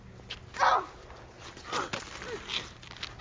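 A child's high-pitched cry, sliding down in pitch, near the end, as a boy is knocked off a bicycle onto the pavement. A brief knock is heard about halfway through.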